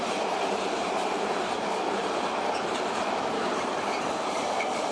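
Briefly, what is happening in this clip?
Diesel-hauled ballast train passing close by: a steady rumble and clatter of loaded wagon wheels on the rails, with a faint high wheel squeal.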